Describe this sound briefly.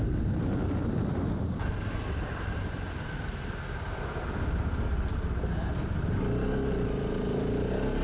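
Motorcycle engine running under way, mixed with a steady rush of wind and road noise on the bike-mounted microphone.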